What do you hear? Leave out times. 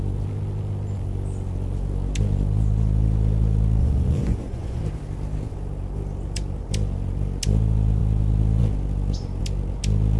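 Anna's hummingbird's wings humming as it hovers.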